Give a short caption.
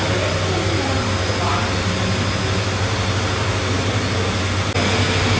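Steady rushing noise and low hum of an electric blower fan keeping an inflatable balloon figure inflated.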